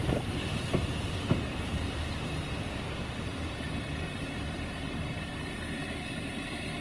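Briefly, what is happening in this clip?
GNR V class 4-4-0 compound steam locomotive No. 85 'Merlin' moving slowly past.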